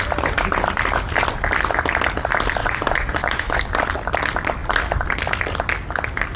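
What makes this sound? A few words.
camera shutter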